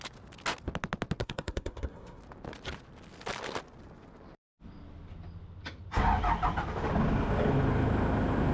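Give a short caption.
Rapid metal-on-metal impacts rattling on a rusted truck wheel.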